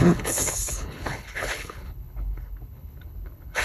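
Paper rustling from a coloring book's pages being handled: a burst of rustling in the first second, faint light ticks after it, then a page turning over near the end.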